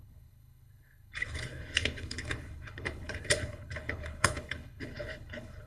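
Small plastic toy parts clicking and tapping as a 1:18 scale mech and its pilot figure are handled and fitted together. A quick, uneven run of clicks starts about a second in, with a few sharper knocks.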